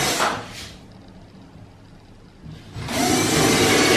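Cordless drill-driver running under load as it drives screws into a plywood board. The first burst stops about half a second in, and a second starts about three seconds in.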